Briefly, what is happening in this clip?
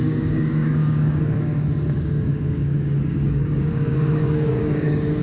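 An engine running steadily at an even pace, its pitch drifting slightly up and down.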